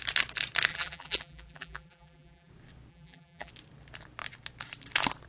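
Foil Pokémon booster pack wrapper crinkling as it is handled: clusters of short crackles, a pause of about two seconds, then more crackles with one louder crinkle about four and a half seconds in.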